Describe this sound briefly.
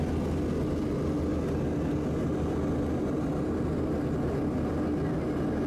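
Steady, loud cabin noise of a Yakovlev Yak-42D airliner in flight, a constant rush of engine and airflow noise with a low drone from its three rear-mounted turbofans.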